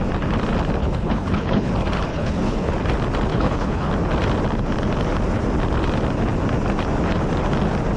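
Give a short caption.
Wind rushing over the microphone on a mountain bike ridden at race pace, with frequent knocks and rattles from the bike over rough trail.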